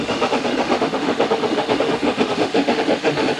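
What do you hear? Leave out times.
Double-headed steam train approaching, the locomotives' exhaust beats and the running of the train growing steadily louder as it nears.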